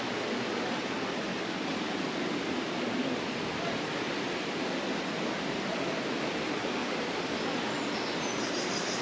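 Steady rush of water in a rocky mountain gorge. A bird chirps in quick, high, repeated notes near the end.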